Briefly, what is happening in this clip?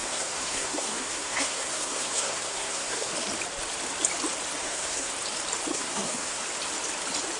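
Steady rain.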